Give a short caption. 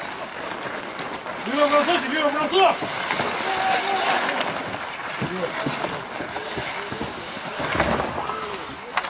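Sounds of an outdoor ice hockey game.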